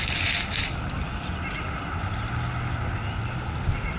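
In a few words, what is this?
nest rustling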